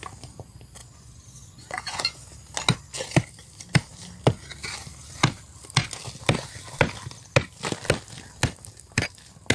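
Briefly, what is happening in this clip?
Small hand pick chopping and scraping into dark, stony soil.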